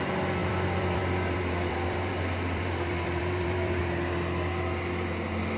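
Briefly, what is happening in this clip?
Diesel engine of a loaded MT60 off-road mining dump truck running steadily as the truck drives. It is a constant low-pitched sound that does not rise or fall.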